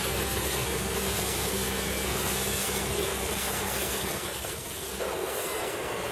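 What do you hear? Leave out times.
Small boat under way on open water: a boat engine running steadily, with wind buffeting the microphone and water rushing past the hull.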